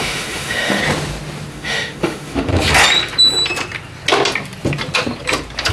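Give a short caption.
A house door being opened.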